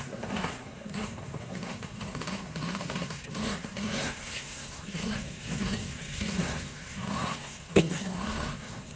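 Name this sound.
motorcycle engine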